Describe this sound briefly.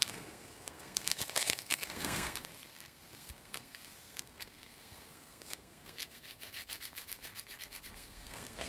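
A person's bare back being wiped and rubbed down to clean off skin-marker ink from back mapping. The rubbing is soft and uneven.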